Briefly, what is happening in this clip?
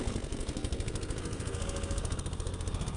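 Small engine of a homemade mini-tractor running steadily under load while it pulls a mouldboard plow through turf.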